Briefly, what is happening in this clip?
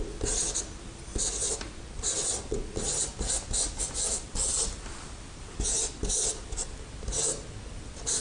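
Chalk writing on a chalkboard: a run of short, irregular, faint scratchy strokes with small taps as letters are formed.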